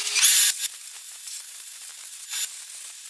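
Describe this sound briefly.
Solvent spraying with a hiss from a parts-washer nozzle over an injection-pump camshaft.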